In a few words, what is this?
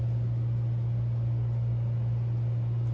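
hum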